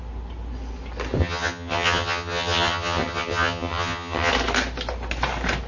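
Plastic beef jerky packet being handled, a dense run of irregular crackles and clicks starting about half a second in.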